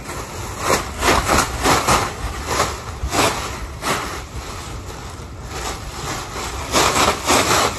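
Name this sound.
plastic bag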